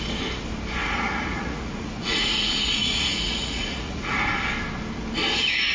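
A man breathing in hard through a face mask: about four loud, gasping inhalations in a row, the last and loudest near the end. Played from a film soundtrack on a TV in the room.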